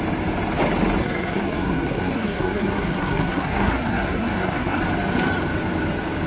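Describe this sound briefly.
Tractor diesel engine idling steadily, with a low even hum.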